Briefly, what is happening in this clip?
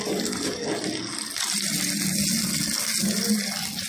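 Chopped tomatoes and shallots frying in oil in a clay pot, a faint steady sizzle.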